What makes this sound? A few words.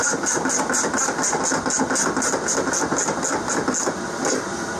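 ratchet wrench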